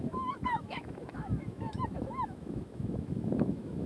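Gulls calling: a quick run of short squawks in the first couple of seconds, over the low rush of surf.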